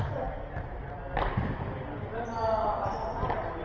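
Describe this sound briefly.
Indoor football being played in a sports hall: the ball is kicked and bounces on the hall floor in repeated thuds that echo off the walls, mixed with players' calls and shouts.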